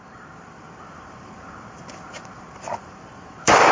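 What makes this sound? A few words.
pistol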